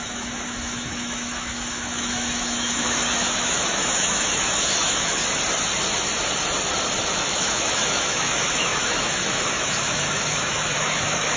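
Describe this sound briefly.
Belanger SpinLite tunnel car wash running on a car.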